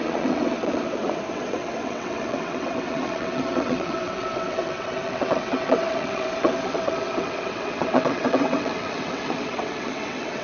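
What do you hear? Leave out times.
ICE high-speed electric multiple-unit train rolling past, with a steady hum from its traction equipment and wheels clicking over rail joints.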